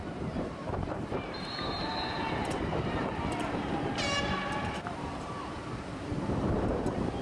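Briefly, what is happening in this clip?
Open-air stadium sound at a lacrosse game: wind buffeting the microphone over crowd noise.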